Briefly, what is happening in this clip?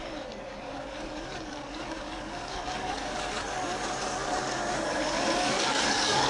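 Electric motor and gears of a radio-controlled scale Land Rover Defender crawler whining, rising and falling in pitch with the throttle. It grows louder as the truck climbs toward the microphone.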